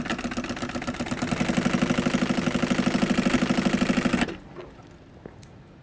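Juki industrial sewing machine running at speed, stitching with a rapid, even clatter over a steady hum, then stopping abruptly about four seconds in.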